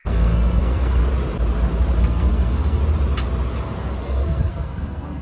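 Road traffic rumbling steadily, with a couple of faint clicks.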